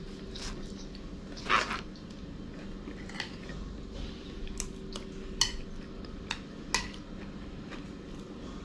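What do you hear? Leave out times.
Metal fork clinking and scraping against a ceramic bowl while eating: many short, sharp clinks scattered irregularly, a few noticeably louder than the rest. A faint steady hum runs underneath.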